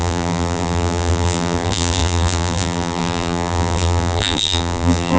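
A few light clicks and taps of small hard objects being handled, the loudest about four and a half seconds in, over a steady low hum.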